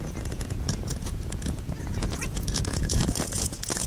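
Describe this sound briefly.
Rustling, knocks and footsteps picked up by a body-worn action camera as its wearer walks.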